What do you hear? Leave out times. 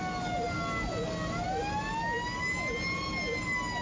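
Fire engine's siren, heard from inside the cab.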